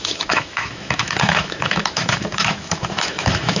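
Irregular small plastic clicks and taps as a 35mm film cartridge is set into a compact camera's film chamber and the film leader is handled.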